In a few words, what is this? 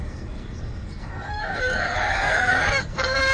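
rooster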